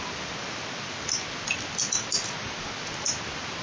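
About six faint, scattered computer keyboard keystrokes, short light clicks.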